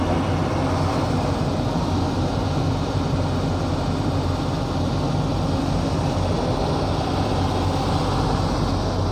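Hitachi Zaxis 140 hydraulic excavator's diesel engine running steadily under load while the boom and bucket work, heard from inside the cab.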